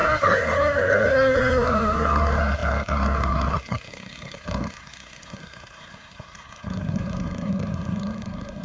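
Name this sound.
fire engine siren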